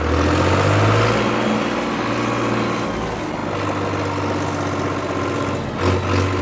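Case IH 495 utility tractor's diesel engine running as the tractor drives slowly in first gear. The engine note rises about half a second in and then holds steady.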